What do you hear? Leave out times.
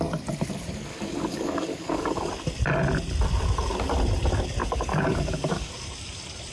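Garlic being broken up and peeled by hand: a quick run of sharp crackles and snaps as the papery skins come away from the cloves. Later, dry rustling as a bundle of dried herbs is handled, and a single knock on the wooden table.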